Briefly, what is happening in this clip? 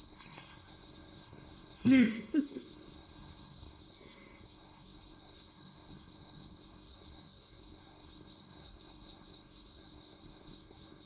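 A chorus of night insects chirping in a steady, unbroken high-pitched trill.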